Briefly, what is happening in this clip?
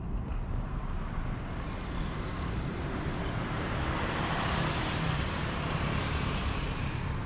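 Road traffic noise while driving: a steady low rumble of engines and tyres, with a hiss that swells and fades several times.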